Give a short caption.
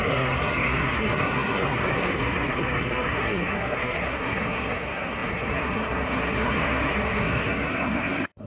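HAMM single-drum road roller running steadily as it rolls over a dirt road, its diesel engine loud.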